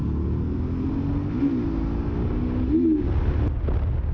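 Motorcycle engine running under way, its note rising and dropping briefly twice, over a steady low wind rumble on the microphone.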